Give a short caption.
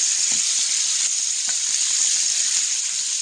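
Masala-coated sardines frying in a little coconut oil in a cast-iron tawa: a steady high sizzle with scattered small crackles and pops.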